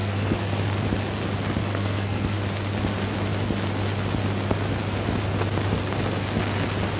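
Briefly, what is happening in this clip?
Steady hiss and crackle of an old 1930s film soundtrack with no speech, over a constant low hum.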